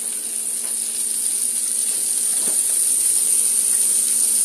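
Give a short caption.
Butter sizzling in a hot frying pan as it melts. The hiss grows louder.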